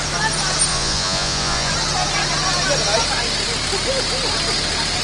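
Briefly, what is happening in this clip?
Crowd chatter, many people talking at once, over the steady low hum of an idling bus engine.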